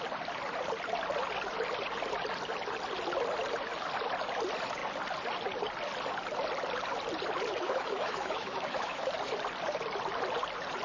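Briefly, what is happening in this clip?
Steady trickling water, an even splashing hiss with no pauses or changes.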